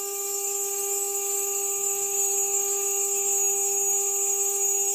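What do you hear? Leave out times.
CNC router spindle running at about 12,000 RPM with a 3mm carbide endmill cutting into polycarbonate sheet: a steady pitched whine over a high hiss of cutting.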